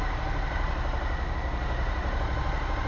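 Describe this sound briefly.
Motorcycle engine running at low speed as the bike rolls slowly along a ferry's enclosed vehicle deck, a steady low rumble.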